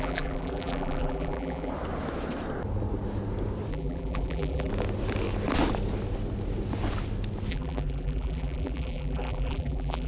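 Outdoor lake sound with a steady low drone from about two and a half seconds in, and one sharp click about five and a half seconds in as a spinning rod and reel are handled for the next cast.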